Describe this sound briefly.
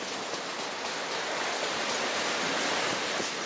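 Freight train cars rolling past on steel rails, with a steady rumble and clatter and high-pitched squealing from the wheels.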